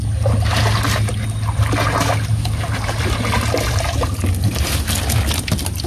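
Water trickling and pouring from a cast net as it is hauled up out of the water hand over hand, with a few sharp drips and knocks.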